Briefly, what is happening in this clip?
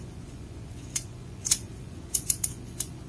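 Small kitchen knife peeling a raw carrot.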